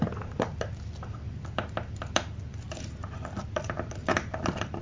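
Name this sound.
sugar glider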